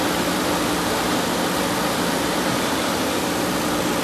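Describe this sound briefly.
JCB backhoe loader's diesel engine running steadily under working load, a constant engine note.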